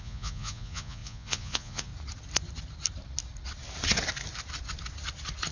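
A small knife scraping and trimming soil off the stems of freshly picked porcini mushrooms: a run of light, irregular clicks and scrapes, with a longer, louder scrape about three and a half seconds in.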